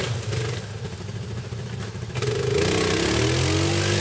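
ATV engines running; about two and a half seconds in, one revs up, its pitch rising, and then holds a higher, steady note.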